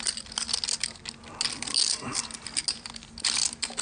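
Poker chips clicking as they are handled at the table, in irregular light clicks over a faint steady hum.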